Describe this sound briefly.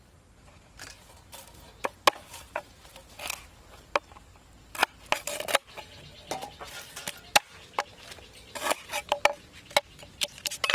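Metal cookware and utensils clinking and clattering as they are handled.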